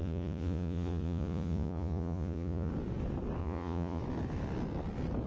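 Steady drone of a vehicle driving along a road, with wind buffeting the microphone.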